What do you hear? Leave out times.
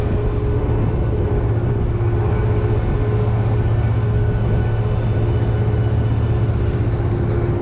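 Steady machine drone of aircraft and ground equipment on an airport apron.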